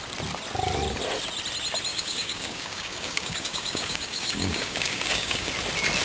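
Wild boars grunting low, once about half a second to a second in and again about four and a half seconds in. Repeated rising high bird notes sound in between. A growing rustle of grass over the last few seconds as the herd runs off through the clearing.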